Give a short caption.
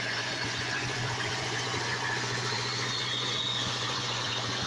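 Forestry skidder's diesel engine running steadily while it pulls a bundle of chained logs.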